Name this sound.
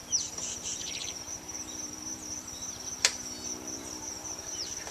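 insects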